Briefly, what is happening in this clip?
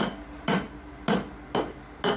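A hammer striking a USB Type-C phone charger on a tile floor again and again.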